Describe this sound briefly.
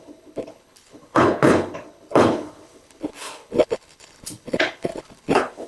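Sharp wooden knocks in short irregular groups of two or three, separated by pauses: carving gouges and a wooden mallet at work cutting into hard zelkova (keyaki) wood.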